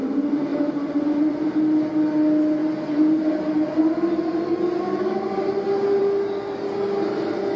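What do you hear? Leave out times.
Machinery sound from a documentary soundtrack played through a television speaker.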